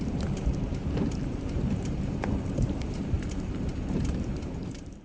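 Thunderstorm wind and rain: a steady low rumble of wind with scattered sharp raindrop taps.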